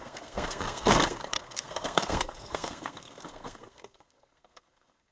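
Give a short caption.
A car crashing off the road into the grassy roadside, heard from inside the cabin.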